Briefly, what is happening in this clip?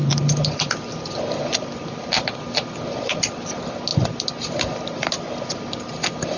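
Whittling knife taking small cuts in a wooden carving: quiet, irregular clicks and scrapes as the blade slices off shavings.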